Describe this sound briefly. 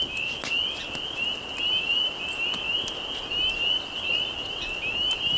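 A dense evening chorus of spring peepers, many short high peeps overlapping without a break, with a few sharp cracks scattered through it.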